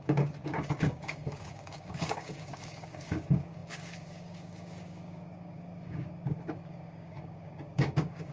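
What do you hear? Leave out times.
Plastic shrink-wrap rustling and a cardboard card box being handled: irregular taps, clicks and scrapes as the box is unwrapped, its lid lifted off and the cards slid out. A steady low hum runs underneath.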